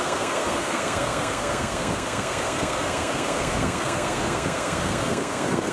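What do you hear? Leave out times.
Steady rush of river water pouring over a low concrete weir, a loud constant noise.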